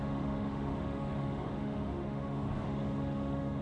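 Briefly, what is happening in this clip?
A fishing boat's outboard motor running at a steady speed with an even, unchanging drone.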